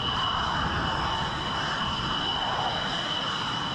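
Jet engine running steadily: a rushing noise with a steady high whine over it.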